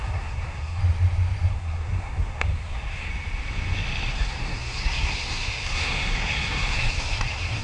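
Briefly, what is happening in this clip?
Wind rushing over an action camera's microphone in flight under a tandem paraglider.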